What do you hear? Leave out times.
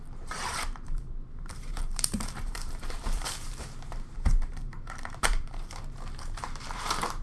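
Packaging of an Upper Deck Series 1 hockey card box being opened by hand: wrapping and cardboard torn and crinkled in short, irregular rips.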